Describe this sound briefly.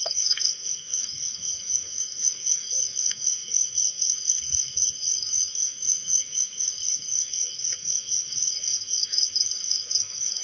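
Night insect chorus: crickets chirping in rapid, even, high-pitched pulses without a break, over a steady high hiss.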